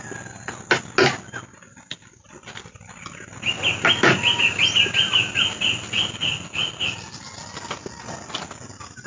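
A bird calling a fast run of short, repeated high chirps, about four a second, for roughly three seconds starting about three and a half seconds in, over a steady high hiss. A few sharp clinks of a spoon on a plate come before it, the loudest just as the chirping starts.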